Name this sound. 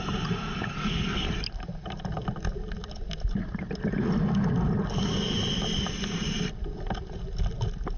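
scuba regulator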